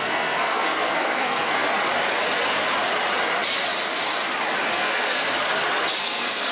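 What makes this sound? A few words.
passenger train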